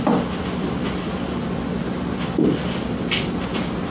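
A plastic measuring spoon handled against a plastic salt container while scooping salt: two short soft knocks about two seconds apart, the first just after the start.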